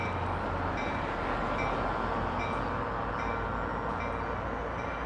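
NJ Transit diesel locomotive running with a steady low engine hum, and a faint high ringing tone repeating about every half second.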